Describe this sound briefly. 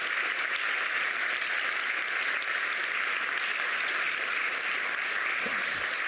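Audience applauding: a dense, even clapping that breaks out all at once and holds steady.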